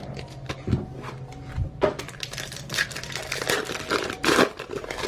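A trading-card pack wrapper crinkling and tearing as it is ripped open and pulled apart. The dense crackling starts about two seconds in and is loudest in the second half.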